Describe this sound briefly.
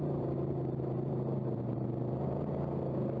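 Hobby stock dirt-track race car's V8 engine, heard from inside the cockpit.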